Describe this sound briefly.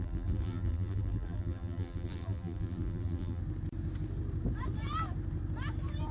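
A car engine running steadily, with people's voices calling out over it at times.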